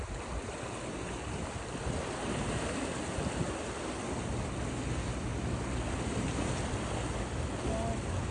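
Steady rushing noise of fast-moving, swirling harbour water, with a low rumble that grows from about halfway through.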